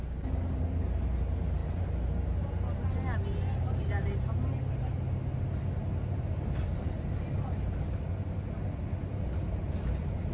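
Bus engine and road noise heard from inside the passenger cabin while the bus drives along: a steady low rumble.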